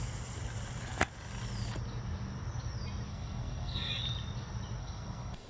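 Outdoor woodland ambience: a steady low rumble, with a short high falling call repeating about every second and a half. There is a sharp click just over half a second in and a brief harsher call about three and a half seconds in.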